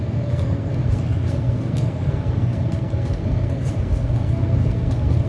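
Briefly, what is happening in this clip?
Sleeved Yu-Gi-Oh cards being hand-shuffled, with scattered faint clicks and flicks of the cards, over a steady low room hum.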